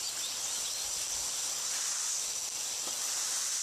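Toy caterpillar lawn sprinkler spraying water over the grass: a steady high hiss that swells twice.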